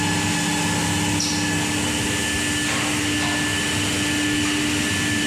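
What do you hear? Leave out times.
DJ-F365E automatic edge banding machine running: a steady mechanical hum with a higher whine and an airy hiss, and a few light clicks along the way.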